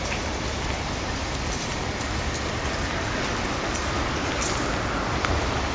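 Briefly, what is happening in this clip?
Rain falling on canal water, with scattered sharp drips over a steady low rumble.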